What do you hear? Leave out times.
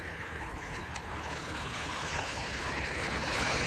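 A vehicle approaching and passing.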